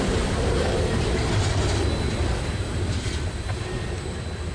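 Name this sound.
freight train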